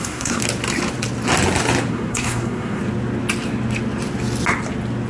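Potato chips crunching as they are chewed with the mouth close to the microphone: irregular crisp crackles, a few bunched together about a second in and single ones later, over a faint steady hum.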